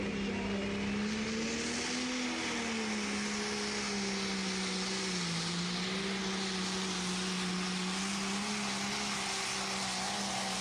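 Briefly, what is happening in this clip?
Turbocharged diesel Limited Pro Stock pulling tractor running at full throttle as it makes a pull.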